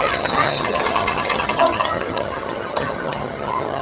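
Spectators at a football game chattering and calling out, many voices at once with no single speaker. A short, high, steady tone sounds about half a second in.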